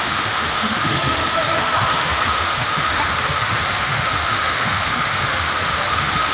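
Steady rushing of flowing water, a stream or cascade running into a rock pool.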